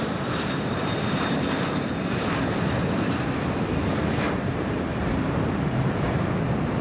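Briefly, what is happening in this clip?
Boeing 747-400's four Rolls-Royce RB211 turbofans at takeoff climb power.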